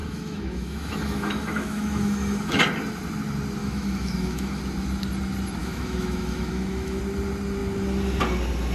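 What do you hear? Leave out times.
Heavy diesel construction machinery running steadily.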